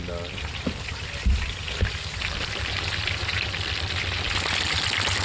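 Fish deep-frying in very hot oil in an iron karahi, the oil sizzling and bubbling steadily and growing louder about four seconds in; this is the first of two fryings, a half-fry. Two dull knocks come about a second in.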